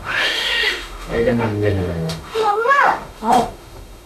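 A toddler's high-pitched wordless vocal sounds, wavering and gliding up in pitch, mixed with a lower adult voice speaking in the middle.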